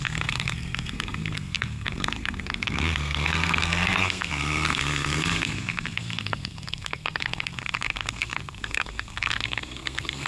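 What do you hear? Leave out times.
Dirt bike engines revving up and easing off again and again as the bikes ride around a dirt track, with frequent sharp crackles and ticks over the engine sound.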